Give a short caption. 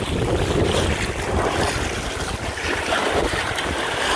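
Wind rushing over the microphone, with water washing along the hull of a sailboat under way.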